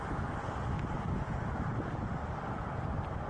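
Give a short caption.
Wind rushing over a bike-mounted camera's microphone with the rumble of mountain bike tyres rolling on asphalt, swelling several times as cars go by on the road.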